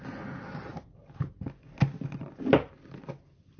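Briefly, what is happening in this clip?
Packing tape being torn and peeled off a cardboard shipping box, in three rasping stretches with sharp knocks of cardboard being handled among them.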